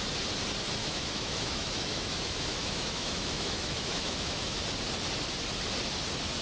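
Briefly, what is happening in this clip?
Waterfall: a loud, steady rush of falling water with no break or change.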